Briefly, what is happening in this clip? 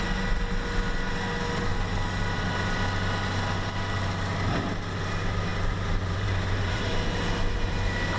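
Kubota DC-70Plus combine harvester's diesel engine running steadily and loudly as the machine works, with a steady engine hum under mechanical clatter and noise.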